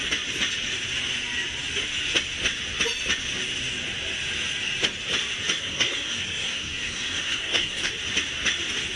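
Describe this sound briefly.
Loaded coal hopper cars of a BNSF freight train rolling past, wheels clicking and knocking irregularly over the rails under a steady high hiss.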